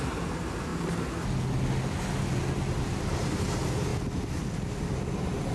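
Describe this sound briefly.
Powerboat engines running at speed, a steady low drone over the rush of the wake and wind on the microphone.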